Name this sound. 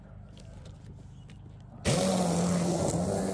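electric saw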